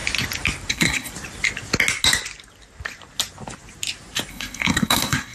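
Crunchy chips being chewed with the mouth close to the microphone: a run of irregular crackling crunches, loudest about two seconds in and again about five seconds in.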